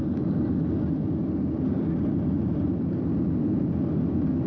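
Steady, low engine and airflow noise inside the cabin of a jet airliner climbing after take-off.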